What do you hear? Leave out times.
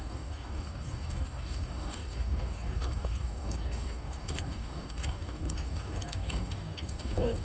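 Small scooter wheels rolling over the planks of a wooden footbridge.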